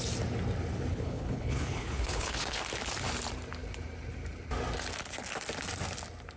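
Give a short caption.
Car tyre rolling over plastic bags and cups of water beads, crushing them with runs of sharp crackles and pops over the car's low rumble.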